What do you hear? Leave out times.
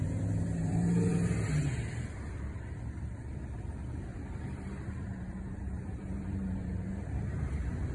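Steady road and engine noise inside a moving car's cabin.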